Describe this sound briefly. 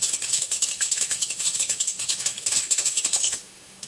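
Wire balloon whisk beating milk and egg in a stainless steel bowl.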